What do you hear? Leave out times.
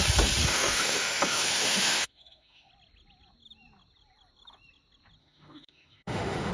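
Kitchen knife chopping bell peppers on a plastic cutting board, a sharp tap with each cut.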